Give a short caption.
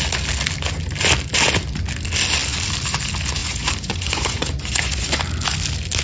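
Plastic bubble wrap crinkling and crackling as it is folded by hand around small crystals and cut with scissors.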